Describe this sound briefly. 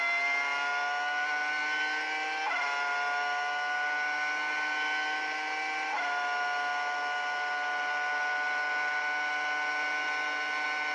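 Ferrari Formula One V10 engine at full throttle, revs climbing and stepping down through a quick run of upshifts.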